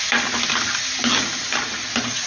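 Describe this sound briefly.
Ground green masala paste sizzling in hot oil as it is stirred into fried onion-tomato masala in a clay pot. A steel spoon scrapes and clicks against the pot throughout.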